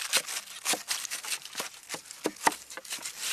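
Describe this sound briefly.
Knives and cleavers shredding cabbage on wooden chopping boards: a quick, irregular run of sharp chops and crisp crunches from several people cutting at once.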